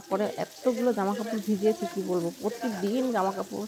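Fish pieces sizzling as they fry in oil in a steel wok, with a ladle stirring a pot on the next burner. A woman's voice talks over it almost throughout and is the loudest sound.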